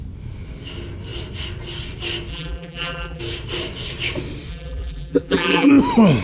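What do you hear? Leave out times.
Handling noise from an air handler's evaporator coil and its newly fitted drain pan: scraping and rubbing.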